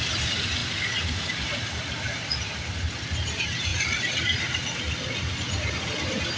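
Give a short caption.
Double-stack intermodal well cars rolling past, steel wheels on the rails making a steady low rumble.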